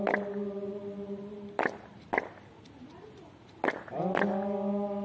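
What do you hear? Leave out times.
Group of men chanting together in long held notes.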